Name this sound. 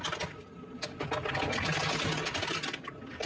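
plastic crushing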